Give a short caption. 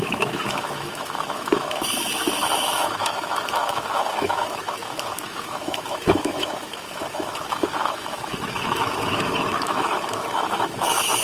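Scuba diver breathing underwater through a regulator.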